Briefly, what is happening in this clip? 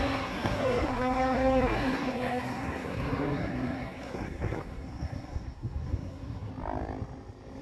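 Electric SAB Goblin RC helicopter in flight: a steady whine of motor and rotor blades whose pitch drifts up and down.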